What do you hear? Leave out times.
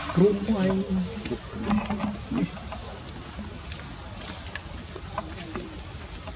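Steady high-pitched drone of forest insects.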